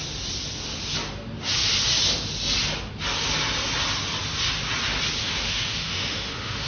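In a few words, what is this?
heat gun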